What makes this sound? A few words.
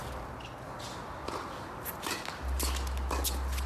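tennis ball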